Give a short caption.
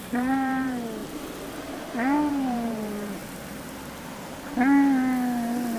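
An animal calling.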